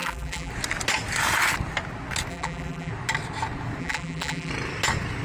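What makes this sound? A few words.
hammer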